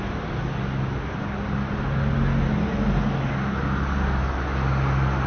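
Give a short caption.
Road traffic on a wet city street: a steady hiss of tyres on wet tarmac.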